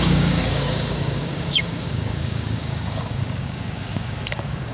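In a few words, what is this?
vehicle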